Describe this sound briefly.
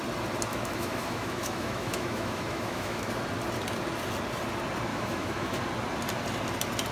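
Aluminium foil crinkling in scattered faint crackles as hands fold and crimp it.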